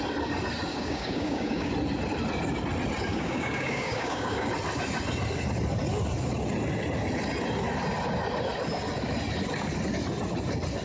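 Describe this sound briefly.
Norfolk Southern mixed freight train's cars rolling past.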